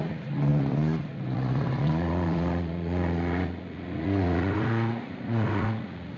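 Off-road 4x4's engine revving hard under load as it climbs out of a muddy stream crossing, the pitch rising and falling again and again.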